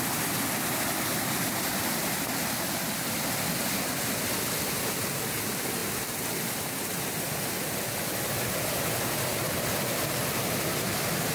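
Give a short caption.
Waterfall pouring over rock ledges.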